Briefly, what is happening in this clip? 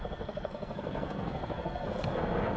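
Fishing boat's engine running steadily.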